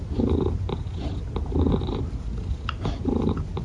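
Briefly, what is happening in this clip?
Domestic cat purring steadily.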